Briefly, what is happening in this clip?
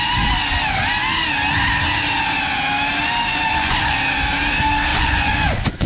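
A GEPRC CineLog35 cinewhoop's brushless motors and ducted propellers whining in flight, the whine rising and falling with throttle.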